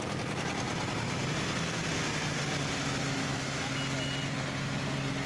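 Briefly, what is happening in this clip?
Several motorcycle engines, sidecar outfits among them, running steadily at low revs as they ride slowly by, with voices in the background.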